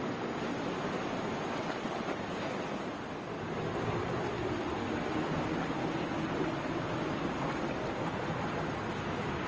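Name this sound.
water slide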